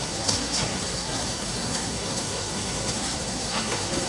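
A few scattered keystrokes on a laptop keyboard over a steady hum of room noise.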